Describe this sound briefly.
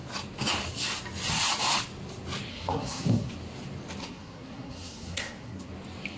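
Bread dough being handled and worked by hand.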